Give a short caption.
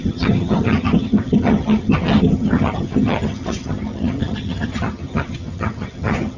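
Charcoal pencil scratching on paper in short, quick shading strokes.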